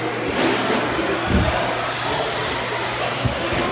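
Redcat Volcano EPX Pro electric RC trucks racing on an indoor dirt track: a steady mix of motor and tyre noise echoing in a large hall, with two low thumps, about a second and a half and three and a half seconds in.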